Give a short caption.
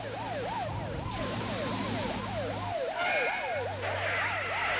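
Ambulance siren in a fast yelp.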